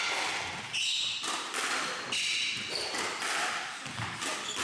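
Squash rally: the rubber ball smacking off racquets and the court walls in sharp hits about a second apart, with short high squeaks from shoes on the wooden court floor between them.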